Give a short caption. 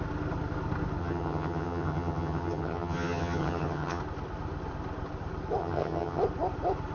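A vehicle's engine running steadily under wind and road rumble while driving along.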